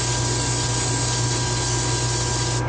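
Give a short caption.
Airbrush spraying silver sealer, the base coat, onto a die-cast car body.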